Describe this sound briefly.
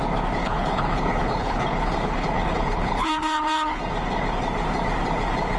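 Passenger train running along the track: a steady, loud rumble of wheels and carriages on the rails, with faint steady tones above it.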